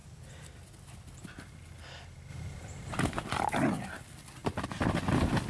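Dogs playing rough: after a quiet start, a flurry of growls and barks with scuffling begins a little past halfway and runs in quick bursts.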